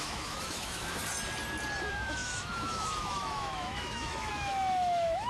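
Several emergency vehicle sirens, those of the arriving fire engines, sounding over a loud steady rushing background. One long wail falls slowly in pitch and swoops sharply back up shortly before the end, while quicker rising and falling yelps overlap it in the middle.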